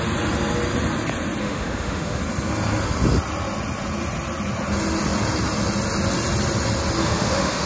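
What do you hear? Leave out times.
Laden Ashok Leyland lorry's diesel engine running, first fairly quiet.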